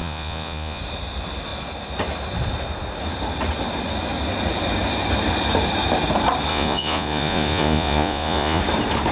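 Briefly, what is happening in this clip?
Alstom RegioCitadis trams running on street track.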